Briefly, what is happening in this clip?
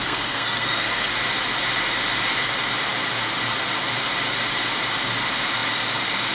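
Hot air rework station blowing a steady hiss of hot air onto a MacBook Pro logic board to desolder a surface-mount chip, with a faint steady whine.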